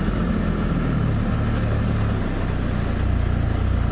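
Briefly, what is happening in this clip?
Can-Am Spyder three-wheeled motorcycle's engine heard from the rider's seat.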